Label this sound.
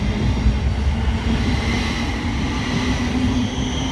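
electric train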